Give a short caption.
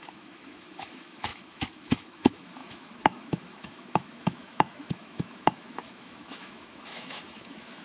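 Dry sticks snapped by hand into short lengths for kindling.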